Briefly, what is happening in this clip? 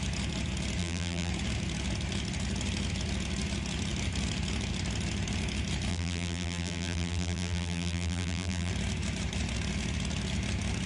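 No-prep drag car's race engine idling loudly on the starting line.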